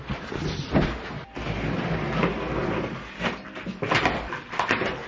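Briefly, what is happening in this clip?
A large cardboard shipping box being handled: scraped across the floor, its packing tape slit open along the top seam, and its flaps pulled back, with repeated knocks, scraping and rustling of cardboard.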